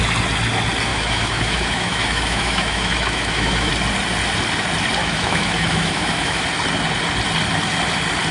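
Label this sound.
waterfall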